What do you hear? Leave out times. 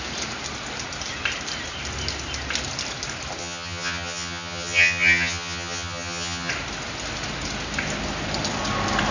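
Steady rain falling, with many small drop ticks.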